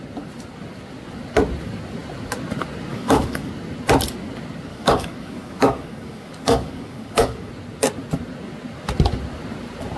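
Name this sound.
chopping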